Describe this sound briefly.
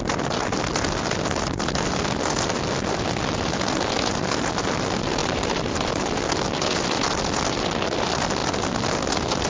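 Storm-force wind buffeting the camera's microphone in a loud, continuous rumble.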